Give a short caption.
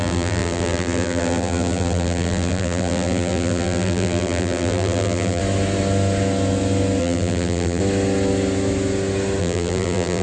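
CNC flatbed knife cutting machine running with a steady humming drone.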